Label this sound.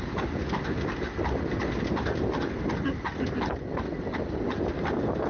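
horse and cart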